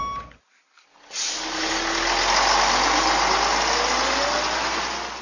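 A vehicle engine running and revving, its pitch climbing steadily for a few seconds, then cutting off suddenly. It starts after a brief gap about a second in.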